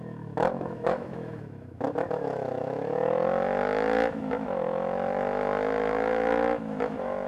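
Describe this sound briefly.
Kawasaki Ninja 250R parallel-twin engine heard from on the bike while riding.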